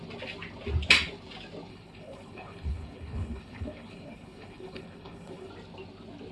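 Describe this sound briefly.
Aquarium filter running: water trickling and splashing over a steady low hum.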